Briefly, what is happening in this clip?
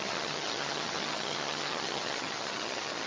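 Loud, steady rush of a fast mountain stream's water over rocks and cascades.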